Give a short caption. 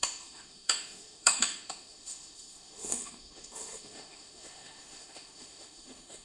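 A metal spoon clinks and scrapes against ceramic bowls of rice and noodles at irregular moments.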